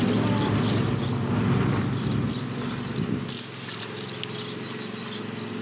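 Outdoor ambience: a low rumble, typical of wind on the microphone, that dies away a little past halfway, under faint high chirping that repeats throughout, with one sharp click near the end.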